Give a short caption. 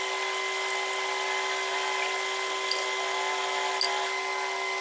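Scattered sharp metallic clinks and taps of hand tools and parts against a bare Komatsu four-cylinder engine block under overhaul, over a steady hum.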